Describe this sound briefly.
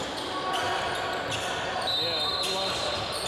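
Basketball game in an echoing gym: a ball bouncing on the hardwood court and players' and spectators' voices.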